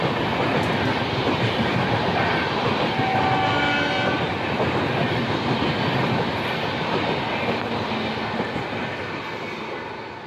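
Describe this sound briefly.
Passenger coaches of an express train running through a station at speed: a steady rumble with the clatter of wheels over rail joints.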